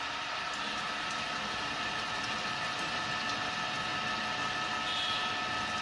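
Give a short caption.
CNC milling machine slot-milling a metal ring: the spindle-driven end mill cuts steadily, a continuous whine of several held tones over a hiss of cutting noise.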